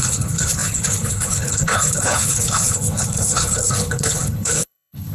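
A metal spoon stirring thick batter in a hammered stainless-steel bowl, with irregular clinks and scrapes against the bowl's sides. The sound breaks off suddenly near the end.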